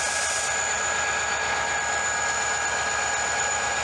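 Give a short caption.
GM GT22CW diesel-electric locomotive running under load with a loaded freight train: a steady high whine over a low pulsing rumble.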